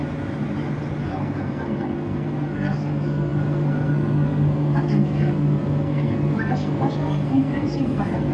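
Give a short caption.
Renfe Civia class 464 electric multiple unit slowing to a stop at the platform.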